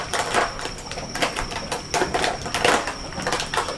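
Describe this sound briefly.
Close-up eating sounds: chewing, lip smacks and wet clicks coming in irregular clusters as snail satay and rice are eaten by hand.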